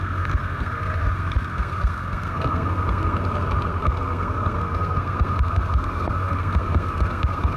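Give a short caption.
Prescribed fire burning through pine-flatwoods undergrowth: sharp pops and cracks over a steady drone.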